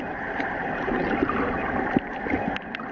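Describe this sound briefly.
Underwater sound through a waterproof camera's microphone: a continuous muffled rush and gurgle of water with scattered clicks, over a steady hum.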